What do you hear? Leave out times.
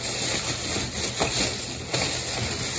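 Plastic shopping bag and packaging crinkling and rustling as they are handled and rummaged through, with a few sharper crackles.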